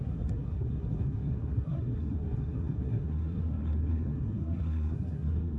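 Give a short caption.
Cabin noise inside an ATR 72-600 turboprop airliner in flight: the steady low drone and hum of its twin turboprop engines and propellers, with rushing airflow.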